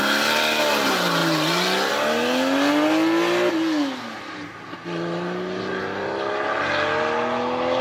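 Porsche 991 Carrera 4's flat-six accelerating hard from a standing start. The revs climb sharply, dip about one and a half seconds in and climb again, fall at an upshift about three and a half seconds in, then rise slowly and steadily in the next gear as the car pulls away.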